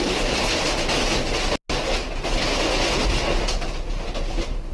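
Crumpled brown kraft packing paper rustling and crackling as it is pulled by hand out of a cardboard box. It cuts out for an instant a little under two seconds in, then goes on and fades away near the end.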